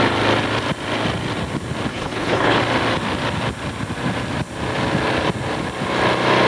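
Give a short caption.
A vehicle engine running steadily.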